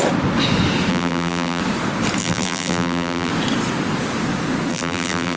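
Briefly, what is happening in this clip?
Cast-iron mini Dutch oven being opened and handled.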